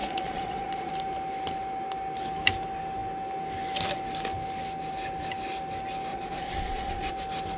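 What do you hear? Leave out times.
Hands fitting a thin aluminum dog tag into a jig on the CNC bed and pressing blue tape down over it: scattered rubs, taps and knocks.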